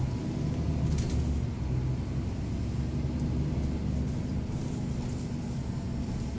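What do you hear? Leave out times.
A NABI 40-SFW transit bus's Caterpillar C13 diesel engine heard from inside the cabin, pulling away from a stop.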